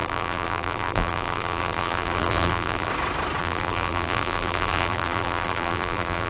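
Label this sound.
toy tractor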